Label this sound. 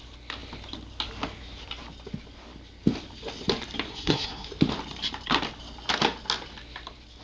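baby toy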